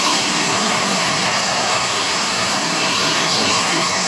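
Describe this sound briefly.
Hero Passion Pro's single-cylinder four-stroke engine idling while its idle is being adjusted.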